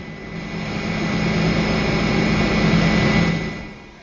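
Helicopter engine and rotor noise: a steady hum that builds over the first second or two, holds, then fades out near the end.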